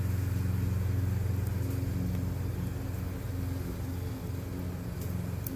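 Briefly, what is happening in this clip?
A steady low motor hum, like an engine or machine running, with a few faint clicks over it.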